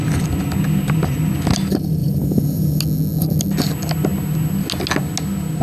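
Low, steady rumble of the freight train's coal wagons rolling past, muffled through a closed window. Scattered sharp clicks and taps sound over it, the loudest about one and a half seconds in and around four and a half seconds in.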